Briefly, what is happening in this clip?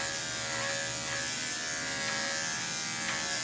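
Corded electric dog clipper with a guard comb running at a steady hum as it is pushed through a thick, fine coat.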